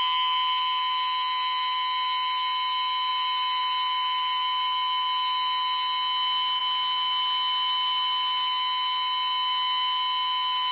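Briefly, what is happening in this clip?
Homemade high-speed pulse motor with a bifilar stacked pancake drive coil, running at about 60,000 rpm. It makes a steady high-pitched whine near 1 kHz with many overtones.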